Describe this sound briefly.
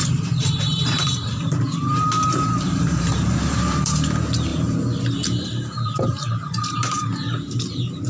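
Spoons and plates clinking now and then as rice and pancit are dished out, over a steady low hum, with a few faint short chirps.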